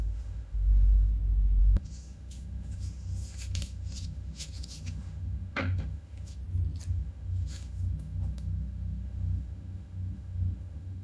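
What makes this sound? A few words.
piping bag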